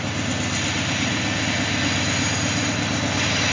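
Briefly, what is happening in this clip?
Norfolk Southern freight train's lead diesel-electric locomotives approaching and passing, their engines running in a steady low drone.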